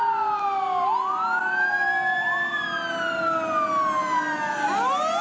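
Fire department ladder truck's siren wailing, with several overlapping tones: some slowly fall in pitch while others sweep up over them. It cuts off suddenly near the end.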